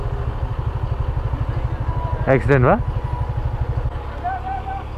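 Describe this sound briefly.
Motorcycle engine running at low speed under the rider, its exhaust pulsing steadily.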